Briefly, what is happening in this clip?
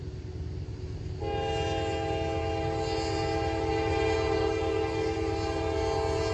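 Nathan K5LA five-chime air horn on a GE C44-9W freight locomotive sounding the grade-crossing signal.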